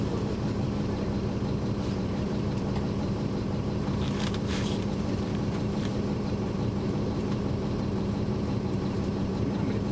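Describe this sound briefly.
Caterpillar C13 ACERT diesel engine of a NABI 40-foot transit bus, heard from inside the rear of the bus, idling steadily at one even pitch. A few short clicks and rattles come through over it.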